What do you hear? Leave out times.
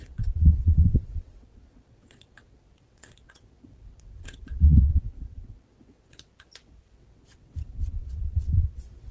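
Small fly-tying scissors snipping the crab fly's body material to shape, a scattered series of short, crisp snips.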